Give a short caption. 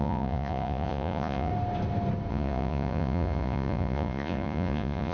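Cabin noise of a Toyohashi Railway T1000 low-floor tram running on street track: a steady low rumble of wheels on rail.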